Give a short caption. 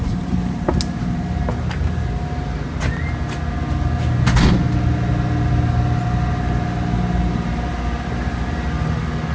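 A door being opened and passed through.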